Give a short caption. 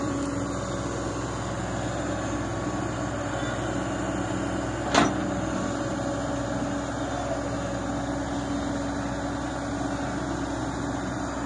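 Sumitomo hydraulic excavator's diesel engine running steadily with an even hum.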